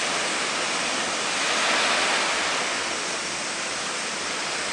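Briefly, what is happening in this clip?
Steady rushing of choppy sea water, swelling and easing slowly in loudness.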